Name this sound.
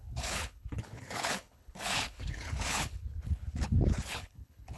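shovel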